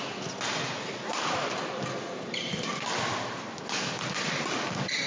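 Badminton rally: sharp cracks of rackets striking the shuttlecock, several in a few seconds, the loudest about a second in. Short high squeaks of court shoes on the court mat come between the hits.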